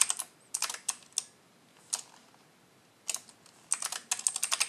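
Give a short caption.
Typing on a computer keyboard to enter a login password.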